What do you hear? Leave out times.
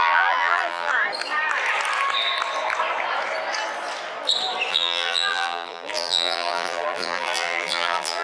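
Basketball game in a large indoor hall: a ball bouncing on the hardwood court again and again, with players' and spectators' voices calling out and echoing.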